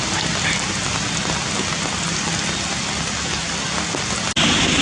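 Steady outdoor hiss with a few faint ticks in it, of the kind rain on a surface makes. About four and a half seconds in it drops out for an instant and comes back louder and brighter.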